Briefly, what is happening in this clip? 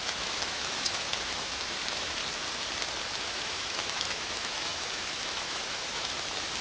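Steady rain falling in a forest: an even hiss of rain with scattered sharp ticks of individual drops.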